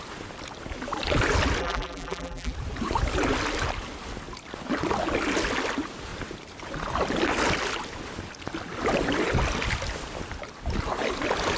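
Oars of an inflatable rowing boat dipping and pulling through the water, a splash and swish on each stroke, about one stroke every two seconds.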